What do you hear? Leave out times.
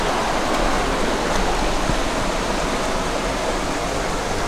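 Steady rushing of a mountain stream, an even noise with no breaks.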